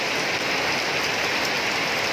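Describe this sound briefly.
Heavy rain falling steadily on corrugated metal roofing, a dense even hiss with many sharp drop ticks scattered through it.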